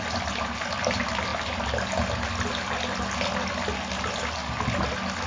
Sound effects > Objects / House appliances
Runnning bath
the bath at home running
bath, bubbles, running, warm, water